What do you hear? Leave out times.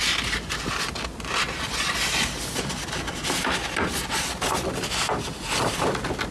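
Paper pages of a booklet being turned and rustling in bursts, with a hand sliding over the paper and a few sharp ticks.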